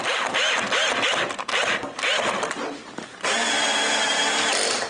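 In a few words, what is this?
cordless drill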